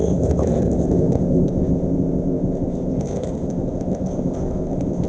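Wind rumbling steadily on the microphone, with a few faint, sharp ticks.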